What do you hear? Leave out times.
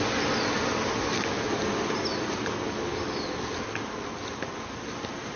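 Steady hum and hiss of running backyard pool equipment, gradually fading, with a few faint ticks.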